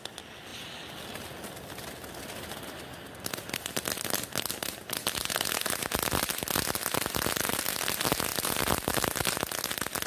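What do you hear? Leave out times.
Pyrotechnic spark fountain hissing and crackling densely as it burns.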